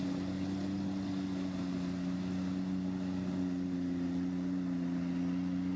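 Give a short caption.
Engine of a Tinger tracked amphibious ATV revving up and running steadily under load.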